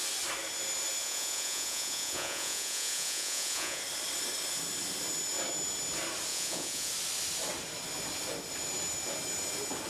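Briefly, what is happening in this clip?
Cab sound of the FS Gr. 625 steam locomotive running slowly in a shunting move: a steady hiss of steam with scattered knocks and clanks from the running gear and the rails.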